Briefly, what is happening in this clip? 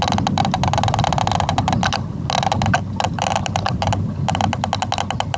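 Fishing reel being cranked while a fish is fought on a bent trolling rod: dense, irregular clicking and rattling in long stretches, over a steady low hum.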